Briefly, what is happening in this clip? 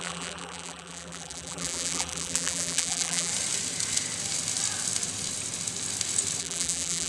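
Coated Bombay duck fish pieces shallow-frying in a little oil in a nonstick pan.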